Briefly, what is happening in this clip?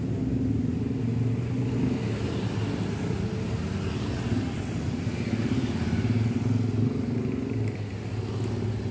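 City road traffic.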